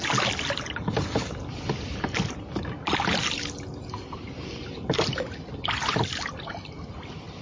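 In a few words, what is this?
oars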